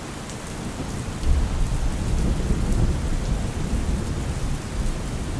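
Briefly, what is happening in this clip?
A thunderstorm.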